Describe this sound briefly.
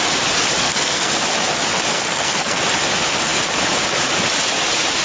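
Hailstorm: hailstones and rain pelting leaves, trees and grass in a loud, steady, dense hiss, with an occasional sharper hit.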